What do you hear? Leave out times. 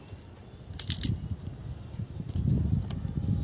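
A cardboard box being pulled open by hand.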